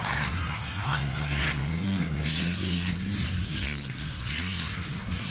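Several motocross dirt bikes racing on the track, their engines revving up and down and overlapping.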